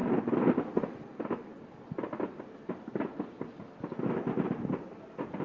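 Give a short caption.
Aerial firework shells bursting in quick succession.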